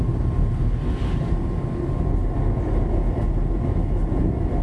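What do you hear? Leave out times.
KuMoHa 123 electric railcar running, heard from inside the car by the door: a steady low rumble of wheels and running gear.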